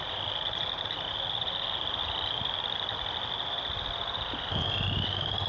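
A chorus of chorus frogs calling, really loud: many overlapping rising trills, like fingers run along the teeth of a comb. A low rumble joins near the end.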